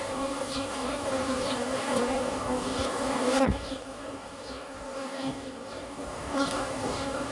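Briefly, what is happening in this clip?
Many honeybees buzzing steadily in a hum around the hive.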